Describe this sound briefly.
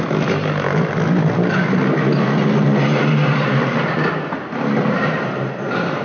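Hoverboard's wheels and motors whirring on a smooth concrete floor while it carries a man lying on his back, spinning and gliding.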